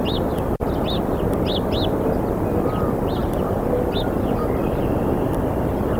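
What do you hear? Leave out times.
Steady low outdoor rumble on the nest microphone.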